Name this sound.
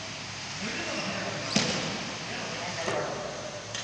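barbell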